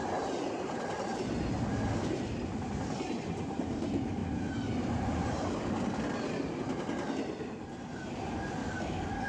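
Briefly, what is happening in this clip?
A CSX double-stack intermodal train's well cars rolling steadily past at trackside, wheels clacking over the rail joints in a steady loud rumble. A short high wheel squeak repeats at an even pace throughout.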